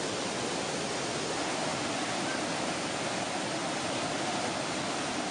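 Datanla Waterfall's cascade rushing: a steady, even wash of falling water with no breaks.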